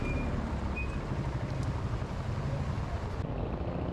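Torrential rain pouring onto a street, a steady loud hiss, with the low hum of a motorcycle tricycle engine close by. The top of the hiss turns duller about three seconds in.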